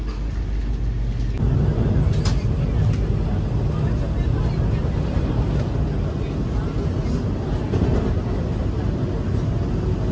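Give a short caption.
Steady low rumble of a Vande Bharat Express electric train running, heard from inside the coach.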